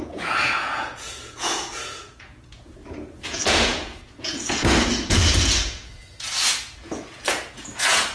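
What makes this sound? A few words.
barbell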